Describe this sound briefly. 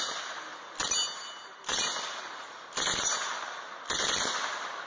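Lage MAX-11 mkII submachine gun, an open-bolt gun with a full-auto-only trigger, firing about fifteen bursts of automatic fire. Most bursts are brief.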